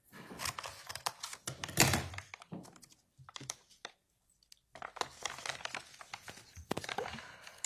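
An evidence envelope being opened and handled: rustling and crinkling of the packaging with several thunks, pausing briefly about three and a half seconds in.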